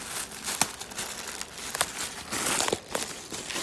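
Plastic packaging on a CD crinkling and crackling as it is handled, with scattered small clicks.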